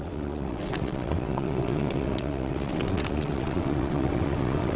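Steady engine and road noise heard from inside a moving car, with a few faint ticks in the first half.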